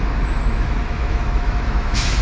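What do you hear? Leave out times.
Road traffic rumbling past.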